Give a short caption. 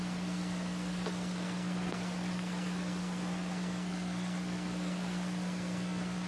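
Steady low electrical hum with an even hiss underneath, unchanging throughout.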